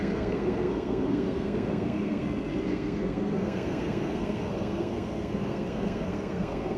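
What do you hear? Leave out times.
ICE high-speed electric train standing at the platform, giving off a steady low hum.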